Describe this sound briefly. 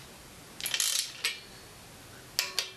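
Socket ratchet clicking in short bursts, with metal tools clinking, as valve cover bolts are run down and tightened.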